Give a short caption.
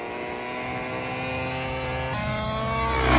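Two-stroke gasoline engine with a tuned pipe on a large gas RC helicopter, spooling up with steadily rising pitch. After a cut it is flying, its pitch dipping and climbing again as it gets louder.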